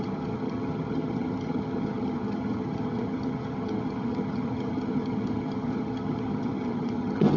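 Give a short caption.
A kitchen timer ticks quickly and evenly over a steady low hum.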